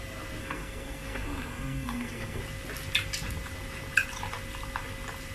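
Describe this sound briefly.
Close-miked eating sounds of fufu and soup eaten by hand.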